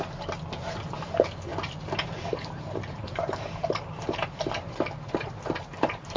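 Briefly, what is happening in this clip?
Xarnego hound bitch licking and cleaning a newborn puppy: a steady run of short wet licking and smacking sounds, over a steady low hum.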